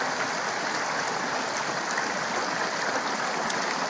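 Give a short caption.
Small mountain creek running over rocks, a steady rush of flowing water with trickling from a little cascade.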